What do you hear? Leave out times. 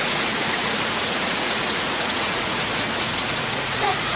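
Steady heavy rain falling on a road and a car.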